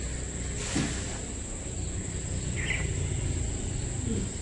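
Insects trilling steadily at a high pitch over low outdoor background rumble, with a short faint chirp about two and a half seconds in.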